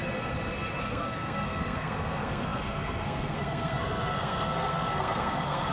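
Boeing 747-400 freighter's four jet engines running as it lands: a loud, steady jet rumble with a high whine of several steady tones over it. It cuts off suddenly near the end.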